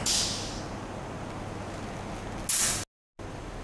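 Compressed air hissing out of a pneumatic trainer circuit: a burst about a quarter second in lasting around half a second, and a shorter, sharper, louder burst near three seconds, after which the sound cuts out briefly. A faint low hum sits underneath.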